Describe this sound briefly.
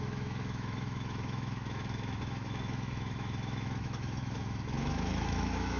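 Small petrol engine of a four-wheel-drive motorized dump carrier running as the vehicle is driven, its speed shifting.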